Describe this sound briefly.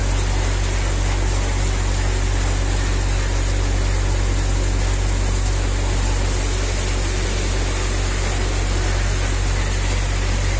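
Maize thresher running steadily under load: a loud, even machine drone with a deep constant hum beneath the rush of threshing.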